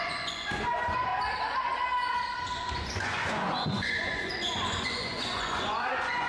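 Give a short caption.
Indoor handball play in a reverberant sports hall: a handball bouncing, sports shoes squeaking on the hall floor, and players calling out.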